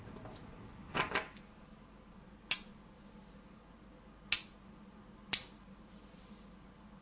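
5 mm magnetic balls snapping together as clusters are joined: a short rattle of small clicks about half a second in, then three sharp metallic clicks, the last two about a second apart.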